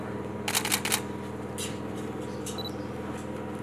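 DSLR camera shutter firing a quick burst of four or five clicks about a second in, then single shutter clicks, over a steady low hum.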